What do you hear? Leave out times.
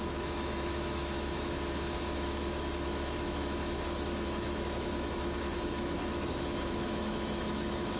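Single-engine light aircraft's piston engine and propeller running steadily at takeoff power, heard from inside the cockpit.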